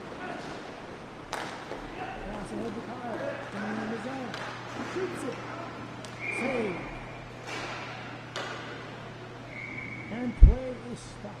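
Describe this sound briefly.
Inline hockey play: sharp clacks of sticks and the puck striking.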